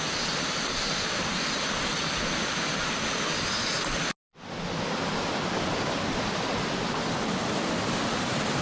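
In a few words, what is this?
waterfall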